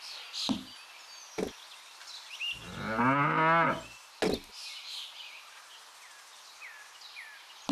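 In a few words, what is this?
cow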